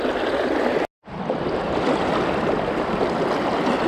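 Steady rushing of river current around a wading angler, broken by a brief total dropout about a second in.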